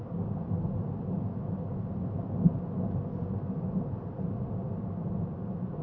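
Steady low hum of road and engine noise inside a 2019 Toyota Corolla XSE hatchback with a CVT, cruising at highway speed. One short thump about two and a half seconds in.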